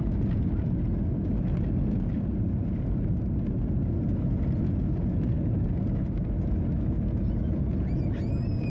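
Cabin noise of a Boeing 737-900ER on its landing rollout: a loud, steady low rumble of the engines and the wheels on the runway as the jet slows.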